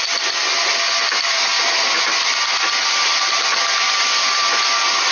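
Small hand wood-carving chisel shaving and scraping wood in many light, quick strokes, heard over a steady hiss.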